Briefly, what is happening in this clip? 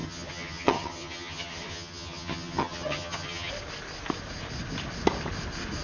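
Tennis ball hit back and forth with rackets in a rally on a clay court.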